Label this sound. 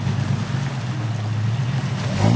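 jeep engine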